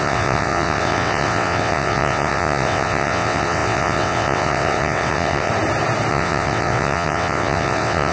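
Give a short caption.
Heavy forestry log-processing machine with a grapple arm and circular slasher saw, running with a steady, even mechanical din and no distinct cuts or knocks.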